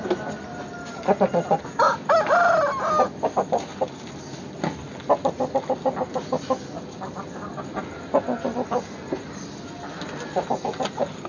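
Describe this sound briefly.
Aseel rooster clucking in quick runs of short notes, several times over.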